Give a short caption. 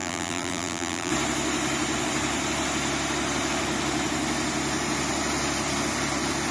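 Heavy diesel engine of a truck-mounted water well drilling rig, idling steadily.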